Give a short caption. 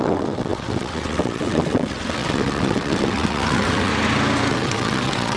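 Propane-fuelled Hyster forklift's engine running steadily as it drives and turns.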